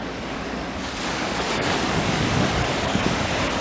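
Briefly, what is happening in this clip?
Small waves breaking and washing up a flat sandy beach, an even rushing surf with wind on the microphone.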